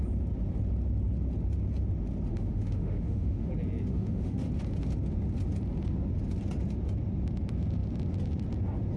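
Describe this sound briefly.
Airbus A320-family jet airliner's engines at takeoff power heard from inside the cabin: a loud, steady, deep rumble through the takeoff roll.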